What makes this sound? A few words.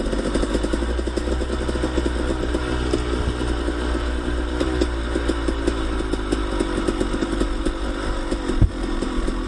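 dirt bike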